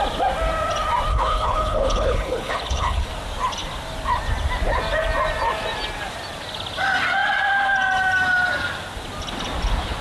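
Chickens clucking in short repeated calls, then a rooster crowing in one long call about seven seconds in.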